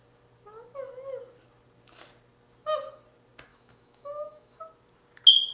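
A few short, high-pitched vocal calls. The first, about half a second in, wavers in pitch, and three shorter calls follow. Near the end comes a sharp high squeak, the loudest sound.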